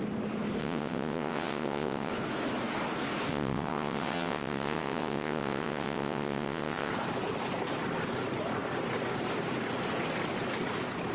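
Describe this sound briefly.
Wind buffeting the microphone and water rushing along the ship's side, with the steady drone of a pilot boat's engine running alongside.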